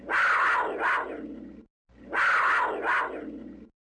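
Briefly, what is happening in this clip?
Panther growl.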